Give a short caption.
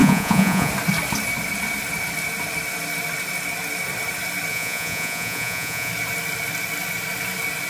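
Toilet tank refilling after a flush: the fill valve runs with a steady hiss and a thin, steady high tone as water pours into the tank.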